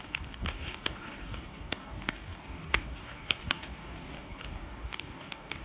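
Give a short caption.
Hands handling small plastic parts and packaging.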